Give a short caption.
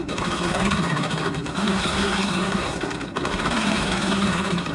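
Free-motion quilting machine stitching nonstop, its needle running fast and steady.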